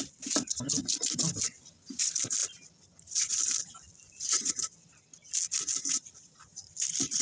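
Stone muller scraping back and forth on a stone grinding slab, grinding red chillies into a wet paste by hand. Gritty scraping strokes come roughly once a second, a little quicker near the start.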